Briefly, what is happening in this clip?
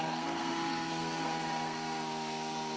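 A small motor running at a steady high speed.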